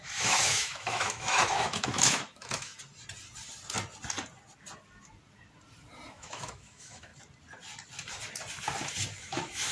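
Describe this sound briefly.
Hands handling a bare LED TV panel and its cables: scattered clicks and small knocks.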